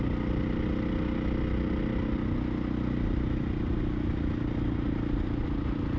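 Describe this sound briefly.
Husqvarna dirt bike's engine running steadily at cruising speed while riding, with wind noise over the microphone.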